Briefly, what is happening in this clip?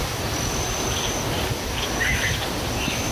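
Outdoor ambience: an insect trilling on one high, steady pitch in long stretches with short breaks, with scattered short bird chirps.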